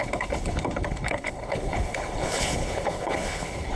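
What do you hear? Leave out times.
Wind buffeting the microphone and water rushing along the hull of a sailing yacht heeled under sail.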